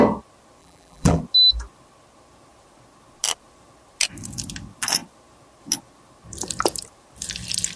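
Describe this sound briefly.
Separate short clicks, taps and scrapes of small tools against plastic cosmetic cases and a glass jar.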